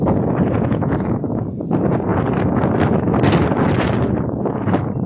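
Strong gusty storm wind buffeting the microphone: a loud, low rushing that swells and eases, with a strong gust about three and a half seconds in.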